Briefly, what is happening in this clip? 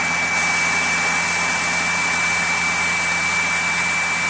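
Fendt 712 Vario tractor's six-cylinder diesel engine running steadily under load while driving a power harrow and maize seed drill, growing slightly fainter as it moves away. A steady high-pitched whine sits over the engine sound.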